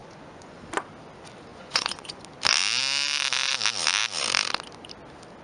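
Half-size replica ED Bee Mk 1 0.47 cc model diesel engine being hand-flicked to start: two sharp clicks from flicking the propeller, then about two and a half seconds in it fires and runs for roughly two seconds, its pitch sweeping up and wavering, before it cuts out.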